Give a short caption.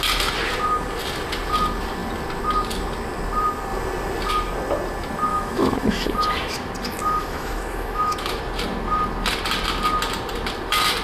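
Operating-room patient monitor beeping.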